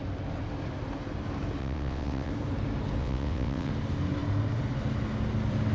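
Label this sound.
motorboat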